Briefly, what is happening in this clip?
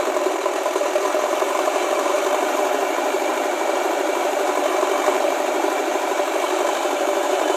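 Diesel engines of a farm tractor and a JCB backhoe loader idling steadily while both machines stand still.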